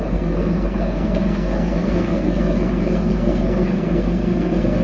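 Engine of a wooden long-tail passenger boat running steadily as the boat pulls away from the landing under way.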